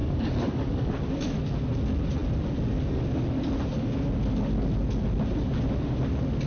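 Gale-force wind of 35 knots and more buffeting a sailing catamaran's canvas helm enclosure, a loud, steady low rumble with the rush of the sea, broken by a few small clicks and rattles.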